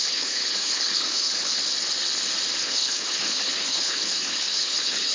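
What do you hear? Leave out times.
Turboprop airliner engines running as the aircraft taxis close by: a loud, steady, high hiss with a faint turbine whine in it.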